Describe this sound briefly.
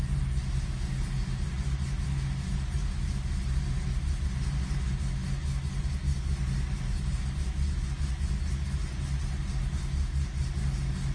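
Air-cooled Porsche engine idling fast and steady just after a cold start, with the tachometer near 2,000 rpm and easing only slightly lower.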